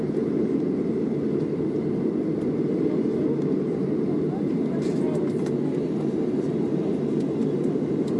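Cabin noise inside a Boeing 737-700 taxiing after landing: a steady rumble from the idling CFM56-7B engines and the cabin air, with a faint steady high whine over it.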